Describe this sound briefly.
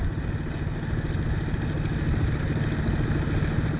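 A small engine running steadily at idle, with water sloshing as a sieve of riverbed sludge is swirled in the river.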